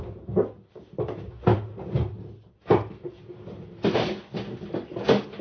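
Irregular knocks and clunks, some with a short ring, as an old painted table is handled and carried about.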